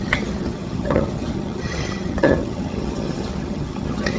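A few light taps and clicks of a silicone spatula against a glass dish and a metal bread-machine pan as an egg is scraped in, the third tap the loudest, over quiet room tone.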